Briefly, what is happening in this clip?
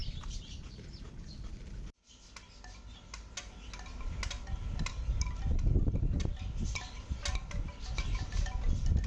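Birds chirping in short high calls. After a sudden cut, hanging bamboo wind chimes knock together in rapid, irregular clacks, with a hollow ringing tone.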